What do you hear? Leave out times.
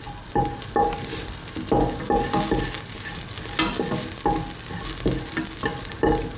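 Diced onion and shallots with fennel seeds sizzling in oil in a stainless steel pan, while a spatula stirs them with frequent sharp clicks and scrapes against the metal.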